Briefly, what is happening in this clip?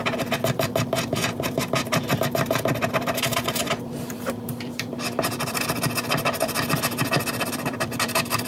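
Rapid scratching strokes on a scratch-off challenge card, in several runs with short pauses.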